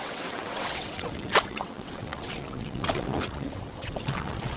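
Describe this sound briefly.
Water splashing and lapping around a sea kayak as it is paddled through light chop, with wind buffeting the microphone and a few sharp knocks.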